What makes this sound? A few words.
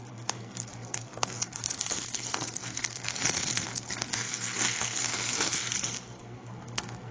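shrink-wrap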